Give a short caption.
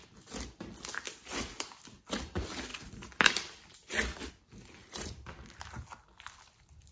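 Hands stretching, folding and pressing a large mass of glossy slime: irregular sticky crackling and popping in bursts, with short pauses between handlings.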